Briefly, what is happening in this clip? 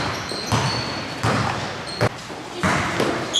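A basketball dribbling and sneakers squeaking on a hardwood court, with many short, high squeaks scattered among the thumps of the ball.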